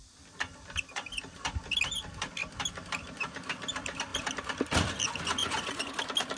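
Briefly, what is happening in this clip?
A small single-cylinder diesel engine on a rice thresher is being hand-cranked.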